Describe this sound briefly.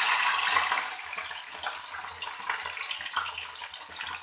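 Chopped cauliflower and carrot hitting hot oil in a kadai and frying.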